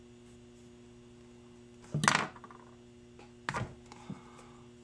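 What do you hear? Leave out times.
A few light knocks and clicks from a small box capacitor and its wire leads being handled on a wooden bench.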